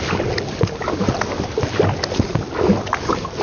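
Kayak paddle strokes in calm lake water: the blades dipping and pulling, with many small irregular drips and splashes from the blades and water moving along the hull.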